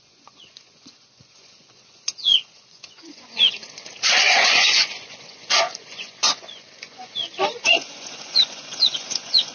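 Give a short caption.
Chickens.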